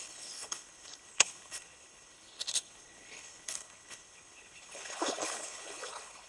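A sharp click about a second in. Then, about four and a half seconds in, a brief burst of splashing as a trahira swirls at the lure on the pond's surface.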